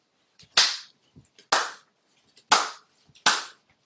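One person clapping hands, four sharp single claps about a second apart.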